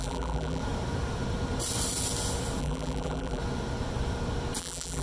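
Soldering iron tip sizzling three times on flux-coated copper foil as lead solder is spot-melted onto the edge of a stained glass panel: short hisses about two to three seconds apart, each under a second, the last with a sharp tick.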